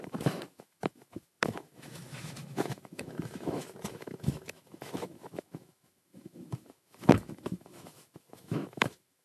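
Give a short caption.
Irregular rustling and knocking with scattered sharp clicks: handling noise from a handheld phone being moved about while it films.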